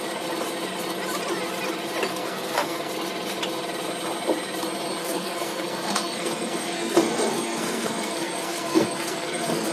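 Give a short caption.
Workshop machinery running with a steady hum, with scattered sharp metal clicks and knocks.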